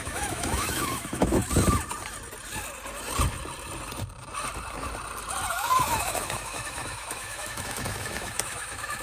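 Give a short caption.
Axial SCX24 micro RC crawler's brushless motor whining in short bursts that rise and fall in pitch with the throttle.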